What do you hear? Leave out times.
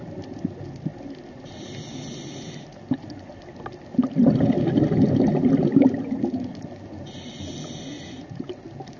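A scuba diver's regulator underwater, breathing at a steady pace.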